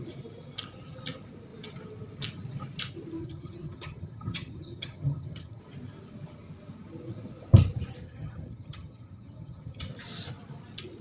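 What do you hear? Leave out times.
Close-up eating sounds: chewing and lip smacking with many small wet mouth clicks as rice and side dishes are eaten by hand.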